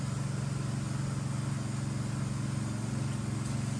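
A steady low mechanical hum, even in level throughout, with no other sound standing out.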